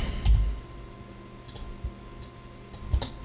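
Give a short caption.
A few scattered clicks of a computer mouse and keyboard.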